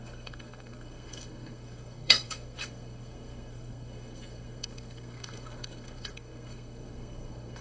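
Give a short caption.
Mealtime eating sounds: chewing, and a metal fork clinking on a plate with a few sharp clinks.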